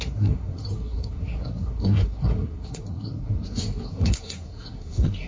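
Low road rumble inside a moving car's cabin, broken by a handful of short sharp clicks and knocks.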